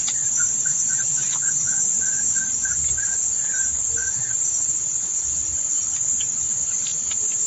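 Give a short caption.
Steady high-pitched drone of insects.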